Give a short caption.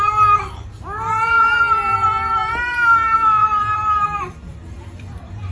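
Grey cat yowling at another cat in a quarrel: long, drawn-out calls held at a steady pitch.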